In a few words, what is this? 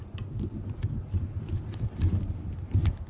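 cat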